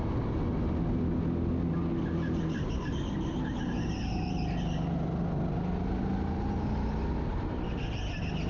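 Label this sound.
race car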